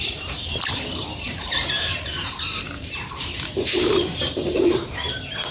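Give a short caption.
Birds calling outdoors.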